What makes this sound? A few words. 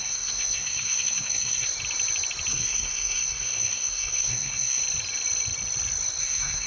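insects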